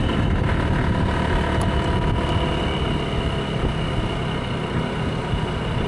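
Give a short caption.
Honda scooter engine running at riding speed, with wind and road noise.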